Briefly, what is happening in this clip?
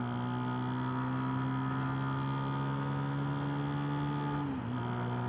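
A Unique 150cc motorcycle engine running steadily under load as the bike accelerates, with wind rushing past.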